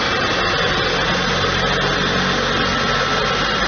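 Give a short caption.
GE90 high-bypass turbofan spooling up during start.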